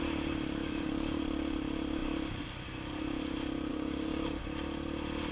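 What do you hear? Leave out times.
A 230 cc single-cylinder four-stroke dirt bike engine running under steady throttle while riding.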